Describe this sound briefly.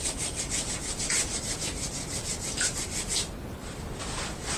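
Hands rubbing together and being wiped with a napkin close to the microphone.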